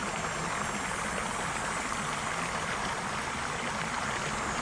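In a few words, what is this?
stream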